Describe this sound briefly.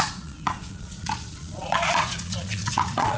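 Small rubber handball in an American one-wall handball game: a string of sharp, irregular smacks as the ball is struck by hand and bounces off the concrete wall and court.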